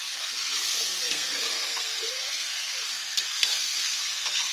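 Sliced potatoes sizzling in hot oil in a kadhai while being stirred and turned with a perforated steel spatula. A steady sizzle runs throughout, with a few sharp clicks of the spatula against the pan.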